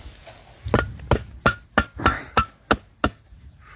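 Opened tin can of wet cat food knocked repeatedly over a plastic feeding dish to shake out food that sticks inside: about nine sharp knocks, roughly three a second, starting about a second in, some with a short metallic ring.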